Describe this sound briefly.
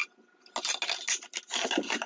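3D-printed plastic tank hull parts and their gearbox being handled and fitted together by hand.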